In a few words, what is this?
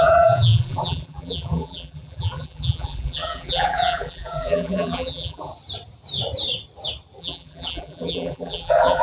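rooster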